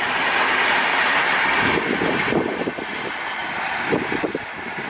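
Passenger train running past on the rails: a rushing rumble of wheels on track with irregular thumps, fading as the train draws away. The higher rushing noise drops off suddenly about two seconds in.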